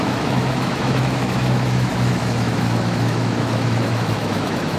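Street traffic noise with a vehicle engine's steady low drone, which fades out near the end.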